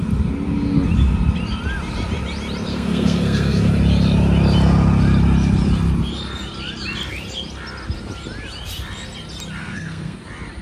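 Birds calling around a pond: one bird repeats a short rising-and-falling note every second or two over scattered higher chirps. A low rumble underneath swells about two and a half seconds in and drops away about five and a half seconds in.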